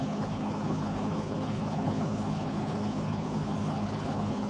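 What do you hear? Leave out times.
Steady low mechanical hum with an even drone.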